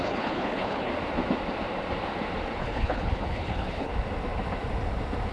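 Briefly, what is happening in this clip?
Diesel train passing on the Sekihoku Line, its wheels clicking over the rail joints.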